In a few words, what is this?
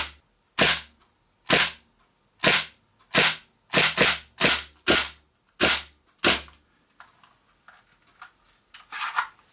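airsoft pistol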